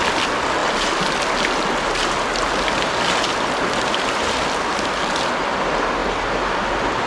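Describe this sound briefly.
A large rocky stream flowing steadily, an even rush of water over rocks.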